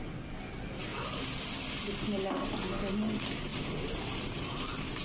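An egg-dipped shami kabab sizzling and crackling in hot oil on a flat griddle (tawa). The sizzle starts about a second in, when the patty is laid down.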